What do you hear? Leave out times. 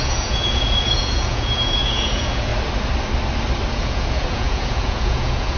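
Steady low rumble of city street traffic.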